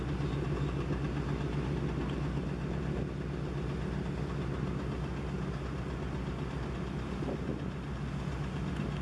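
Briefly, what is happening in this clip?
An engine running steadily, a low droning hum with a fast even throb, alongside the splash of the harbour water.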